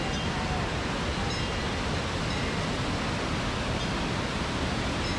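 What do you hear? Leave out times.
Waterfall in heavy flood: a steady, dense rush of water pouring over rocks.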